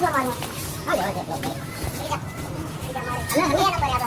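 Indistinct voices of people talking close by in short bursts, about a second in and again near the end, over a steady low hum.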